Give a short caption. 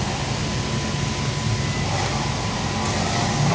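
MN99s RC crawler's small electric motor and gearbox whining as it drives.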